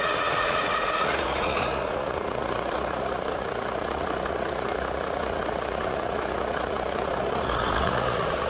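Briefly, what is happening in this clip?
Turbocharged Cummins 855 cubic-inch inline-six diesel running just after starting, a loud, steady diesel clatter.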